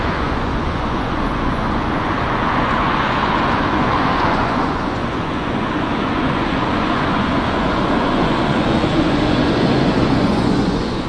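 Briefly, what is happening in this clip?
Road traffic on a city street: a steady wash of tyre and engine noise that swells several times as vehicles pass.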